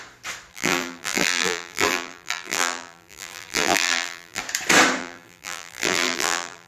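Modular motorcycle helmet's plastic chin bar being struck upward by hand, over and over: a quick series of sharp clacks and knocks as the chin-bar latch pops open and the bar is snapped shut again. The chin bar releasing when hit from below is a safety fault in the helmet.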